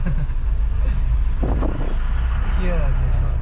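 A motor vehicle running in road traffic: a steady low engine and road rumble, with a brief louder noisy surge about one and a half seconds in.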